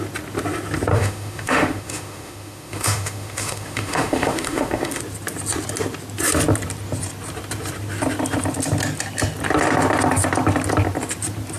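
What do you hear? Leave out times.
Hands twisting a bare wire end onto a doorbell lead and wrapping insulating tape around the joint.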